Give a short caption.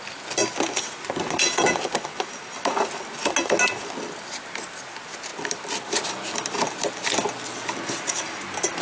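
Scattered clicks, taps and light clatter of hand work, as wooden strips and aluminium pipes are handled and set on fibreglass hulls.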